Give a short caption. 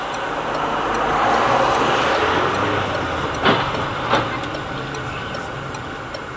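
A car driving on a wet road, heard from inside: a steady hiss of tyres on the wet surface.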